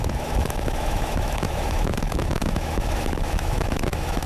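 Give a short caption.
Porsche 914's air-cooled 2.0-litre flat-four engine running steadily as the car drives at road speed, picked up by a microphone behind the rear window. Wind noise and crackling static run over it throughout.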